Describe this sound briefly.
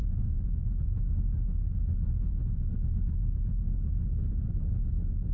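Kamoike–Tarumizu car ferry under way: a loud, steady low rumble of its engines and propellers churning the wake, heard from the stern deck.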